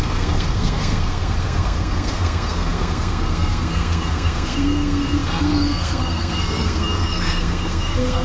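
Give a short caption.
Volvo B9TL double-decker bus engine running steadily under way, heard from inside the bus.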